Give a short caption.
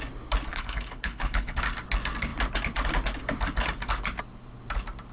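Typing on a computer keyboard.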